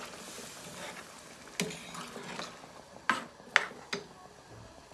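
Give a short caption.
Caldereta sauce simmering in a frying pan with a faint sizzling hiss that fades as evaporated milk is poured in and stirred with a metal ladle.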